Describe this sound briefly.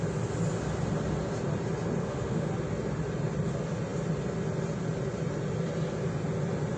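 Stagecoach single-deck bus's diesel engine running, a steady hum heard from inside the passenger saloon.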